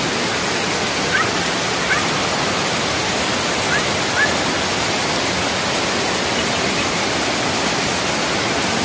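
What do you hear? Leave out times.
Steady rush of fast-flowing floodwater.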